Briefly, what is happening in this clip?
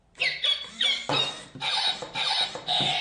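Squeakee Balloon Dog interactive toy reacting excitedly to three squeaks of its squeaky toy, playing balloon-squeak and yapping sounds from its speaker.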